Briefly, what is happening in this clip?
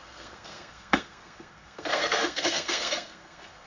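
Hand plane shaving the edge of a pine board, trimming a bandsawn edge back to the pencil line.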